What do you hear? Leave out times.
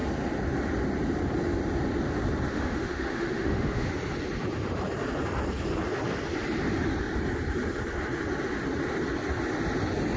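A snowboard sliding and carving steadily down firm groomed snow at speed: a continuous scraping hiss from the base and edges, with wind rushing over the microphone.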